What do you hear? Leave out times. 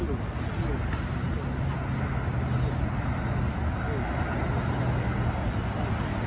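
Steady road-traffic noise, a constant low drone of passing vehicles, with faint voices in the background.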